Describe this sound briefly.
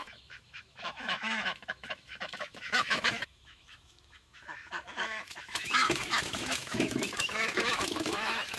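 A flock of farm waterfowl calling and honking in a dense, noisy chorus, in two long spells with a brief lull between. It stops abruptly, and a single short call follows.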